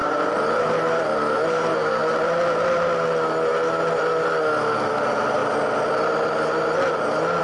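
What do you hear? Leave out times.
Camera drone's propellers and electric motors whining close to its onboard camera.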